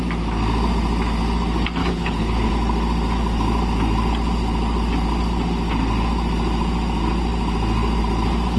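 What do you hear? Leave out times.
JCB backhoe loader's diesel engine running steadily as the machine digs and loads earth, with a few sharp knocks.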